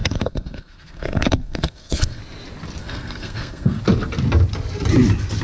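Irregular knocks, slaps and thumps on a boat's floor as a freshly landed flathead catfish is handled and laid down on deck, with one sharp knock about two seconds in.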